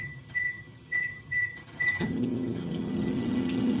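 Microwave oven keypad beeping five times as the cooking time is entered, then the oven starting up about two seconds in and running with a steady hum, heating a paper bag of popcorn kernels.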